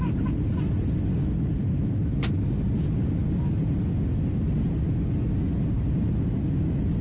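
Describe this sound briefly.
Steady low rumble of engine and airflow noise inside the cabin of an Airbus A319 airliner on its descent to land.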